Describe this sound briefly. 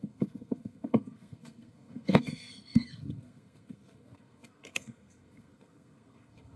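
Scattered clicks and knocks of tools and metal parts being handled during workshop restoration work on a small air compressor.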